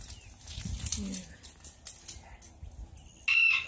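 A chicken calling: one short, loud, high-pitched call near the end, over a low rumble.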